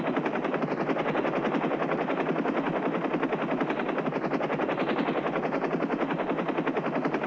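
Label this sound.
helicopter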